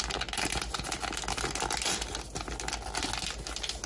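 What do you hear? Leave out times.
Plastic surprise packet being crinkled and torn open by hand.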